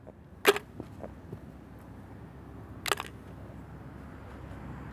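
Two sharp clicks about two and a half seconds apart: small rusty metal magnet-fishing finds being handled and dropped into a plastic bucket among other rusty finds.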